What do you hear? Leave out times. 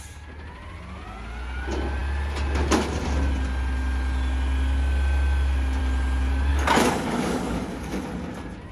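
Peterbilt 320 front-loader garbage truck with an Amrep body, engine running and revving up to drive the hydraulics as the fork arms lift a container over the cab.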